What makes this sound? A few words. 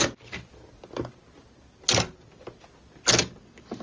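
slime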